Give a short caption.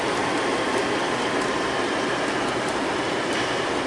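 Large-scale model train cars rolling along metal track on an elevated steel structure: a steady rolling rumble with a hum of wheels on rail.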